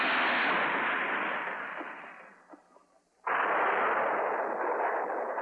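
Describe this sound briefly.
Monster-movie battle and destruction effects, explosion-like, heard as a dense rush of noise through thin, narrow old TV audio.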